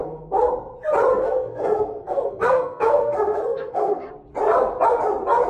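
Kennelled shelter dogs barking, a steady run of short barks about three a second.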